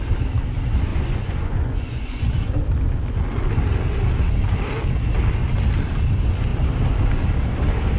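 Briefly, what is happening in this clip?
Mountain bike descending a dirt flow trail: wind buffeting the action-camera microphone as a steady low rumble, with tyres rolling on the dirt and the bike rattling over bumps.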